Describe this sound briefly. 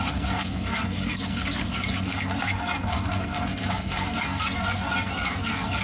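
Food sizzling in a pan while being stirred with a spoon.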